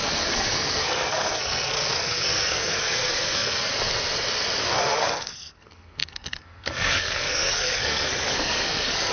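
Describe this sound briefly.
Radio-controlled car's motor whining, rising in pitch again and again as it accelerates, over a rough rumble from its wheels on cracked paving. The sound drops out briefly a few times when the throttle is let off.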